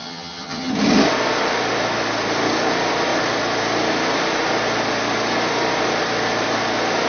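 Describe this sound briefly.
The Baker 18M band sawmill's 23 HP Briggs & Stratton engine running.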